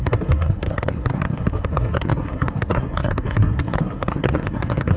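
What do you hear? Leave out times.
Fireworks display.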